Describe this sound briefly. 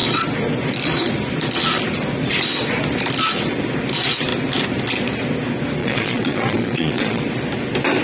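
Hand work on a front-loading washing machine's parts during a bearing change.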